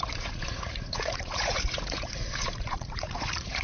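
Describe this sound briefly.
Hands squelching and sloshing through wet mud, muddy water and soaked rice straw while digging for fish.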